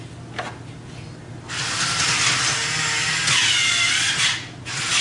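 Xerox B230 laser printer's internal mechanism running briefly: a steady hiss starts about one and a half seconds in and stops about three seconds later, with a faint tone that dips and rises near the end.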